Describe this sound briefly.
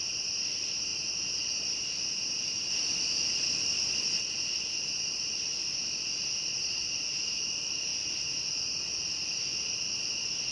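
Night chorus of crickets and other insects.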